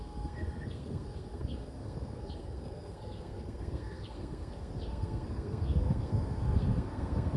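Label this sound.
jet engine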